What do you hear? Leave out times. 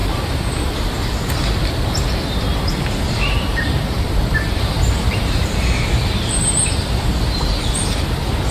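Steady low outdoor background rumble with small birds chirping faintly over it.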